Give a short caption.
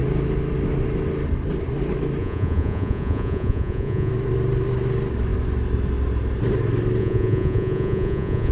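Adventure motorcycle engine running under way, its pitch rising and dropping several times with the throttle.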